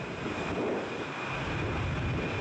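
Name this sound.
jet engine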